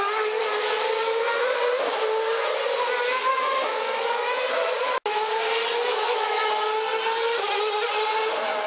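Formula One car's 2.4-litre V8 engine running at high revs. Its note slides slowly down and jumps back up several times, with a momentary break a little past halfway.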